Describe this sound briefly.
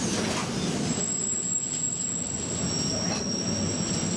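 Container freight train passing close at speed: a steady rumble and clatter of wagon wheels on the rails.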